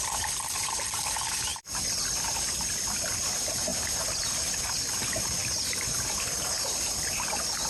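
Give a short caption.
Water trickling and splashing, with insects chirring steadily in the background.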